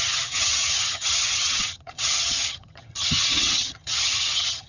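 Spray bottle of water misting in a quick series of hissing bursts. There are about seven in a row, each lasting about half a second to a second, with brief pauses between them.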